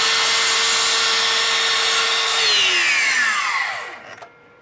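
Makita LS002GZ 40V cordless slide compound mitre saw running at full speed as the blade cuts across the end of a wooden board. About two and a half seconds in the motor winds down with a falling whine, and a click follows near the end.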